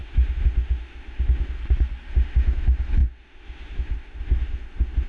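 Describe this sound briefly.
A mountain bike rolling fast over dirt singletrack: irregular low thumping and rattling as the bike and camera jolt over bumps, under a steady hiss of tyres and wind, with a few sharp knocks.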